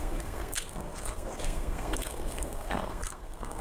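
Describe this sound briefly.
Close-miked chewing and crunching of fried rice and fish curry eaten by hand: a dense, irregular run of mouth clicks and crunches.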